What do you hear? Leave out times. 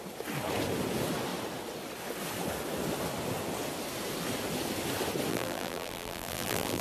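Ocean surf washing onto a sandy beach.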